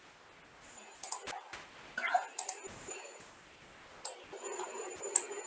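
A few faint, scattered computer mouse clicks over near-silent room tone.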